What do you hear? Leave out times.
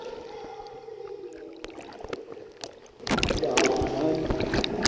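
Pool water heard through a waterproof camera's microphone.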